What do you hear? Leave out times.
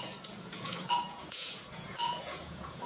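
A metal spoon scraping and clinking against the inside of a pressure cooker as almonds, cashews and fox nuts are stirred and roasted in ghee.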